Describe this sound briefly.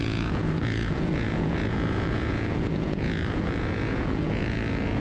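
Dirt bike engine running while being ridden, its pitch shifting with the throttle, under heavy wind noise on the microphone.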